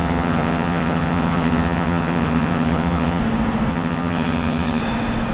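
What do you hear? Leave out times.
Steady machinery hum with an even rushing noise, like ventilation running.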